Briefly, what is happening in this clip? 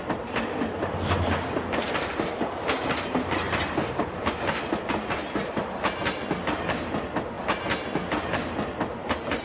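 Train running along the track, its wheels clattering in a steady clickety-clack over the rail joints, with a few heavier low thuds now and then.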